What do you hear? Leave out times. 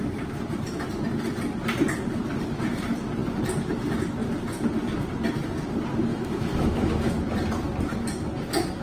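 Ferris cat wheel turning on its base under a running cat.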